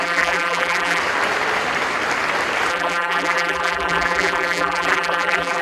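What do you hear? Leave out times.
Audience applauding a stage performance.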